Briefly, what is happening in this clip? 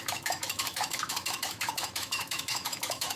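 An egg being beaten with a skimmer in a small ceramic bowl.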